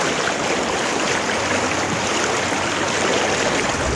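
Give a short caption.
Shallow, stony stream rushing and splashing around bare feet wading through it: a steady rush of water.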